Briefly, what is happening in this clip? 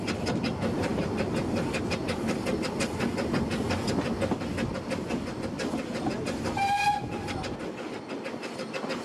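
Narrow-gauge steam train running, heard from one of its carriages.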